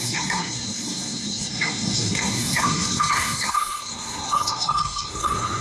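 Night-time wildlife ambience of insects, with short chirping calls scattered through the first half. From about three seconds in there is a fast, even string of pulsed calls at one pitch.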